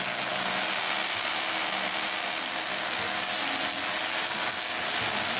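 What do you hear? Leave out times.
Steady vehicle engine running noise with a continuous hiss over it.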